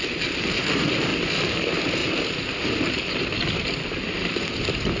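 Dog sled gliding along a packed snow trail: a steady rushing, scraping noise of the runners over the snow, with wind rumbling on the microphone.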